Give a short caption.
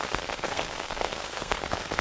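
Steady rain falling, a dense patter of drops hitting a surface.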